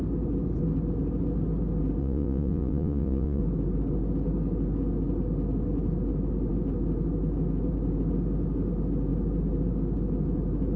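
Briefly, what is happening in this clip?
Cabin noise of an Airbus A320 airliner in flight: a steady, unbroken low drone of the engines and air rushing past the fuselage.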